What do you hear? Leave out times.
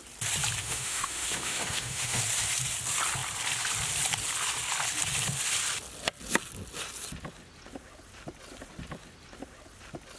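Tomatoes and green chillies are washed in a steel bowl of water.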